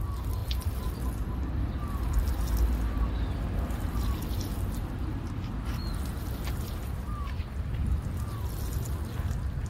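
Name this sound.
watering can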